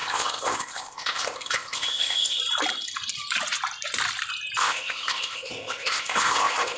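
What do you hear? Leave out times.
Many live fish thrashing in shallow water gathered in a net, with hands splashing among them: a dense, irregular run of splashes and sloshes.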